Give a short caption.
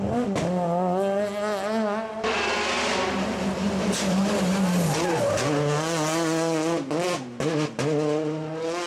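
Rally car engines revving hard as the cars go through a right-hand junction one after another, the engine note dropping under braking and climbing again with each gear as they pull away.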